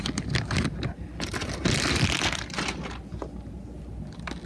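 Close rustling and crinkling handling noise. A sharp click comes right at the start, a louder rustle about two seconds in, and softer scattered clicks and rustles after that.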